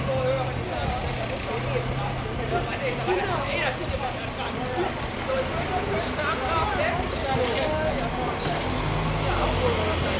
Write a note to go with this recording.
easter morning, a local brassband on tour through the small villages around, playing some trad. tunes. recorded apr 12th, 2009.